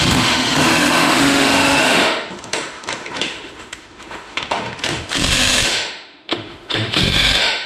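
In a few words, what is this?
impact wrench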